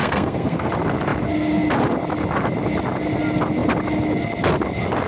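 Wind buffeting the microphone over the running noise of a moving electric local train, heard from an open coach doorway. A couple of sharp knocks stand out, about two seconds in and again near the end, and a faint steady hum runs through the middle.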